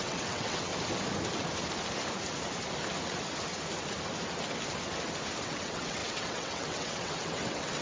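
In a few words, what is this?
rain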